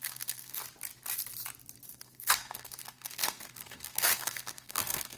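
A trading-card pack wrapper crinkling and tearing as it is opened by hand, a dense run of irregular crackles with the sharpest one about two and a half seconds in.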